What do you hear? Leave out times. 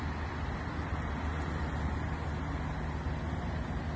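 Heavy truck's diesel engine idling with a steady low rumble.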